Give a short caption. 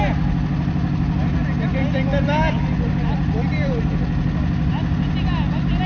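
Ball kicked on a football pitch, a few sharp thuds spread out.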